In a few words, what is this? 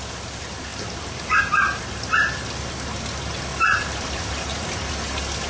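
puppy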